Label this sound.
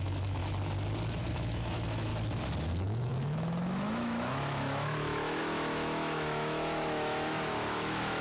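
race car engine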